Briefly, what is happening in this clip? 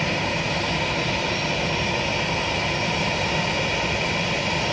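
Airliner engines running steadily as the plane taxis at low speed, a constant whine over a broad rushing noise.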